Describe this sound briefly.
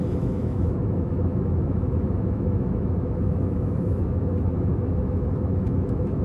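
Steady low cabin drone of an Airbus A320-200 in descent: airflow and engine noise heard from inside the passenger cabin.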